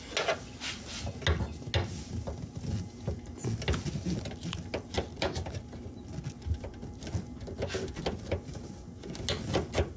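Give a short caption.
Scattered sharp clicks and light knocks from a motorized hood strut being handled and its socket ends snapped onto the ball studs.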